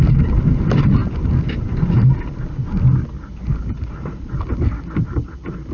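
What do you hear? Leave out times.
UAZ 2206 van driving over a rough, rutted dirt track, heard from inside the cab.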